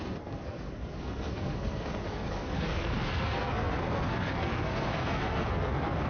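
Wind rushing over the microphone of a car moving at speed: a steady rush of noise that grows louder about two and a half seconds in.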